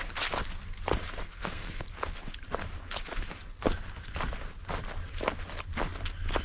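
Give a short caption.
Footsteps of a hiker walking a dirt forest trail covered in fallen leaves, each step a short crunch or rustle in a steady walking rhythm.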